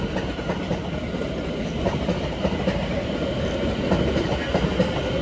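London Overground Class 710 Aventra electric multiple unit running past into the station, a steady rumble of wheels on the rails.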